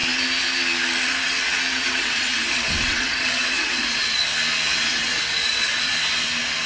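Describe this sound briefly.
Corded angle grinder cutting into the steel casing of a concrete-filled safe: a loud, gritty rasp from the cutting disc over the motor's wavering whine.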